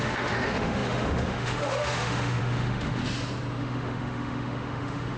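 C751B metro train standing at the platform with its doors open, its onboard equipment giving a steady low hum. A couple of low knocks come about a second in, followed by a few short hisses of air.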